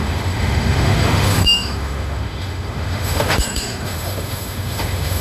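Two sharp metal clinks, each with a brief ring, about two seconds apart, from steel utensils at a dosa griddle as batter is ladled out. Under them runs a steady low street rumble.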